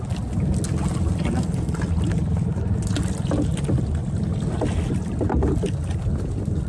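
Small fishing boat's engine running steadily, with a few sharp knocks near the middle, the loudest about five and a half seconds in.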